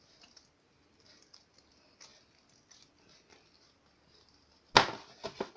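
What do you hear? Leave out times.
Hands rolling and tucking a soft, oiled ball of dough on a tray: faint rubbing and light pats.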